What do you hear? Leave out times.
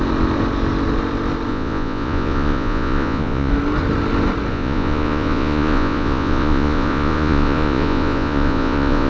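Motorcycle engine running under way with heavy wind noise.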